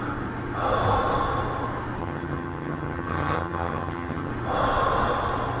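A man breathing deliberately close to the microphone: two long breaths, about a second in and near the end, with a shorter one between. He is trying to bring his breathing under control during a panic attack.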